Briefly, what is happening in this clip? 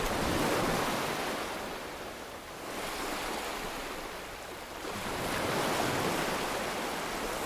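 Ocean surf: waves breaking and washing in.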